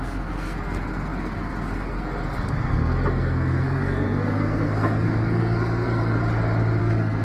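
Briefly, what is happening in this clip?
Large farm tractor's diesel engine working hard under load, hauling a loaded dump trailer through deep mud.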